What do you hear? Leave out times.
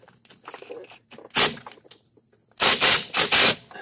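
Milwaukee Fuel cordless impact tool running out the rear suspension strut rod bolts in several bursts.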